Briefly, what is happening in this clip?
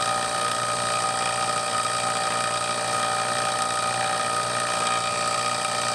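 Refrigeration vacuum pump running steadily while it evacuates an HVAC system at a deep vacuum of about 475 microns, an even mechanical drone with several steady tones.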